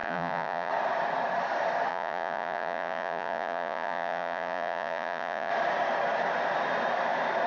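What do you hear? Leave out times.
Stadium crowd cheering steadily for a home run, heard through a television's speaker.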